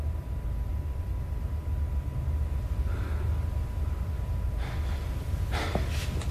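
A low rumbling drone with a faint steady ringing tone over it, then sharp gasping breaths about four and a half and five and a half seconds in.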